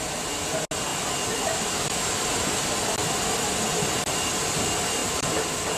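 Steam locomotive venting steam in a steady, loud hiss, with a brief dropout about a second in.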